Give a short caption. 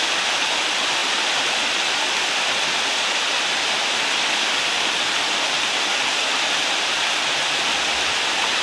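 Waterfall: a steady, even rush of falling water, with no change in strength.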